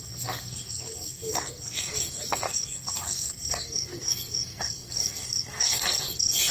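Insects chirping with a steady, high-pitched pulse, about three or four chirps a second, over footsteps and rustling through dry grass and rice stubble that grow louder near the end.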